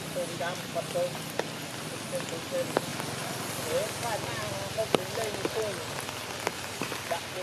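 Rain dripping on tree leaves: a steady patter with scattered sharp drop ticks, under faint distant voices.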